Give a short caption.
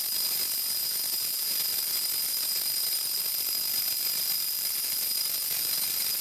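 Bosch RH540M rotary hammer running steadily, its motor giving a constant high-pitched whine over an even buzz.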